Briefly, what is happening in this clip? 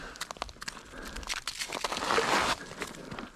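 Irregular crunching and scraping of boots and hands on snow-covered lake ice, with small clicks from fishing gear being handled.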